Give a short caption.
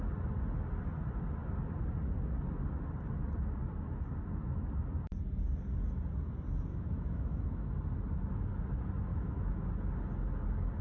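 Steady road noise of a car driving: tyre and engine rumble, heaviest in the low end.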